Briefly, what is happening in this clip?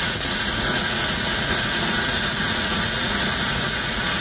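A shop ventilation fan running steadily and loudly, with MIG welding on the steel box going on under it.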